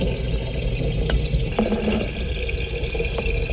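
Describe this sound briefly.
Steady, muffled rushing and low hum of aquarium water, heard by a camera submerged in the tank. A few short knocks.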